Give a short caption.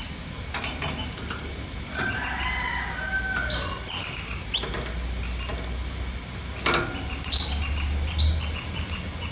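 Three-day-old canary nestlings giving faint, high, short begging peeps, repeated irregularly.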